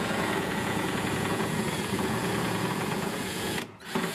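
Cordless drill running steadily as its bit bores a hole through the barn-door rail's mounting hole into the wooden wall. It cuts off suddenly near the end, followed by one short burst.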